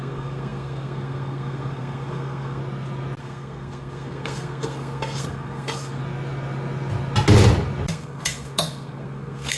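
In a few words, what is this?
pots and dishes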